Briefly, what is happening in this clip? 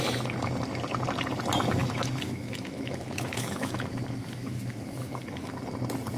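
Food cooking, a steady bubbling haze with scattered clinks of pans and utensils.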